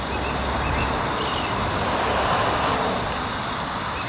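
Steady outdoor background noise, a low rumble under a hiss, fading in quickly at the start.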